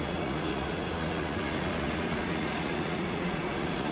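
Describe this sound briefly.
TEP70 diesel passenger locomotive passing close by, its engine running with a steady high whine over a low drone.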